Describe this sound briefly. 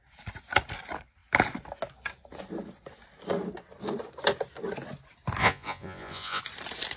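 Cardboard box and paper packaging being handled and pulled open: irregular crinkling, rustling and tearing with scattered clicks and taps throughout.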